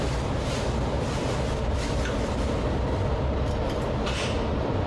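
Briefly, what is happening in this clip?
Metal skewers clicking against a stainless-steel charcoal grill as they are set into its slots: a few light clicks.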